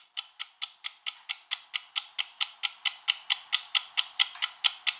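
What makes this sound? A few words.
kitchen timer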